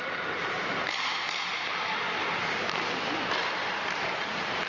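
Ice hockey play in a rink: a steady hiss of skates scraping the ice, with a couple of sharp knocks of sticks or puck.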